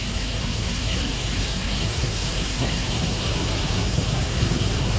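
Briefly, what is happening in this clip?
Steady outdoor background noise.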